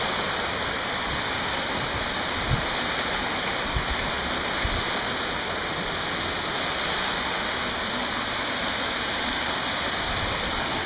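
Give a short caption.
Steady rush of a waterfall pouring into a pool.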